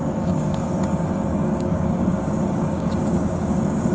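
Steady running noise of an electric train: a low rumble with a few faint steady whine tones and occasional faint clicks.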